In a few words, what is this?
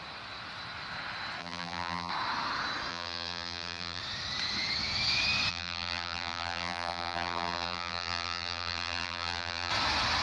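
jet engine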